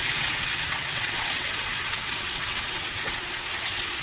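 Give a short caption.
Sour pomegranate seeds and sliced onions frying in oil in a black pan, with a steady sizzle, as a wooden spoon stirs them.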